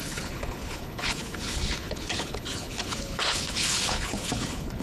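Long thin wooden rolling pin rolling thin flatbread dough out on a round wooden board, with scattered light clicks and knocks of the pin against the board and a short scuffing hiss about three and a half seconds in. Wind rumbles on the microphone underneath.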